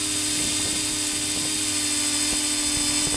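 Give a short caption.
Motors and propellers of a radio-controlled model aircraft heard through its onboard camera, running at a steady high whine with several even tones during a climb.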